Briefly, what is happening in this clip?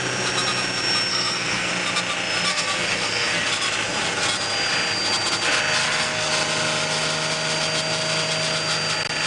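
In-car sound of the Audi R18 e-tron quattro's V6 turbodiesel running at speed on a wet track, over a constant hiss of tyres and spray. A high whine slowly falls in pitch.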